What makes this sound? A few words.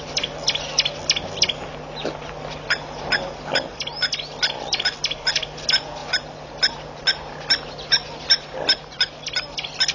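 lapwing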